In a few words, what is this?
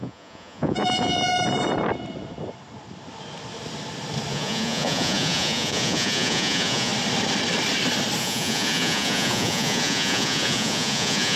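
passenger train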